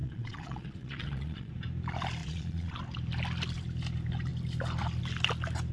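Footsteps swishing through tall grass: irregular short rustles every half second or so, over a steady low hum.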